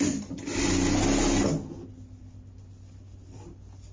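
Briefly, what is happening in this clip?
Industrial sewing machine stitching a long seam down a strip of fabric in short runs.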